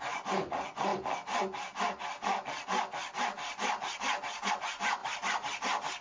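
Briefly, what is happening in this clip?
Brass-backed dovetail saw cutting down the pin cheeks of a hand-cut dovetail joint, working toward the marking gauge line. The strokes come in a quick, even rhythm.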